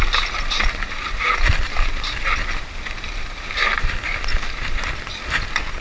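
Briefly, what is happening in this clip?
Mountain bike riding a dirt singletrack trail: tyre noise and the chain and frame rattling with irregular knocks over bumps, over a steady low rumble of wind buffeting the microphone.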